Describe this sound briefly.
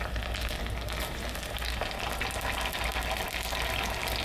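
Battered pork pieces deep-frying in hot oil in a frying pan, a dense sizzling crackle.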